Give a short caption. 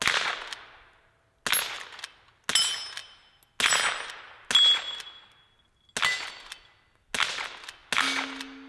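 Suppressed Henry Frontier threaded-barrel lever-action .22 rifle, fitted with a Silencer Co. Sparrow suppressor, firing CCI .22 Short rounds.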